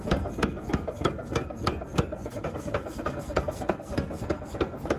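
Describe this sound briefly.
Mechanical power hammer pounding a red-hot steel axe blank on its die.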